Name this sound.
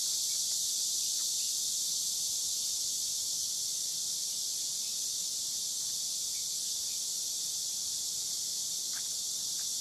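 revolver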